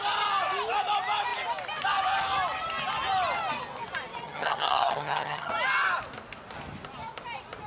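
Several voices shouting over each other at a soccer game, loud for about six seconds and then dying down.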